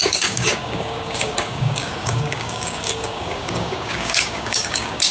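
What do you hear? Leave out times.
Chopsticks clicking and scraping against bowls during a meal, in scattered clusters of sharp clicks.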